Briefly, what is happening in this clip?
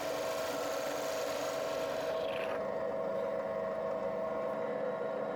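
Drill press running with a steady whine while its bit bores into a hardwood block.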